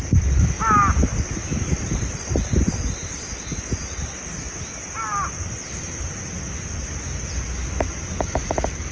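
Lidth's jay giving a short harsh rattling call twice, about four seconds apart, each a quick run of falling notes. Low thumps, the loudest just under half a second in, sound through the first three seconds, and a few sharp clicks come near the end, over a steady high buzz.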